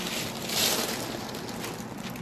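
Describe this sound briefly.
Soft rubbing and rustling strokes.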